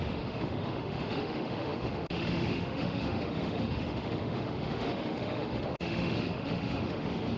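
An old motorcycle engine running steadily as the bike rides along, a dense rumbling exhaust mixed with wind noise. The sound drops out for a split second twice.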